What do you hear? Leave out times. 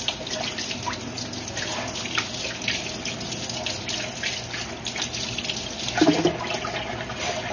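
Tap water running and splashing in a sink as a slab of raw pork belly is rinsed and turned by hand.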